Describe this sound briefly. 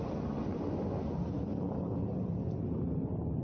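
Rocket motors of several missiles at launch.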